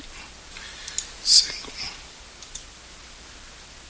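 A few faint computer mouse clicks: a pair about a second in and another pair near three seconds.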